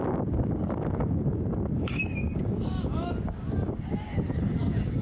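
Baseball bat striking a pitched ball about two seconds in: a single sharp crack with a brief ringing ping. Spectators' voices shout and chatter throughout, rising into yells just after the hit.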